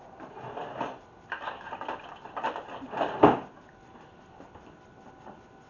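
Clatter and rustle of kitchen things being handled and rummaged through, ending in one sharp knock about three seconds in.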